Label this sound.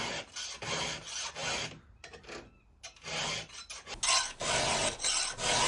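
file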